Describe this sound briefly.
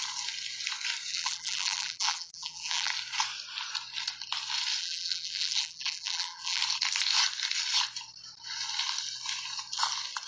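Slime being squeezed, stretched and folded by hand, making a dense crackling of small pops and clicks.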